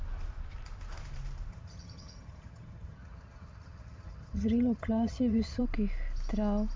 poems garden, Via Pasquale Besenghi, Trieste, Italy - reading poem
pramen svetlobe skoz prašno vročino zjutraj
ostanki temin na robovih
tišina, molčiš?
in traja. čas traja, molk traja
tišina je hip, 18. junija 2013
zrelo klasje visokih trav
migetajoče v vetru
ti molčiš
govoriš mi skozme, poslušam te, 17. junija 2013